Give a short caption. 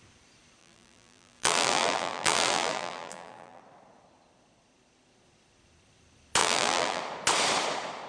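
Glock 43 single-stack 9mm pistol fired as three double taps, six shots in all.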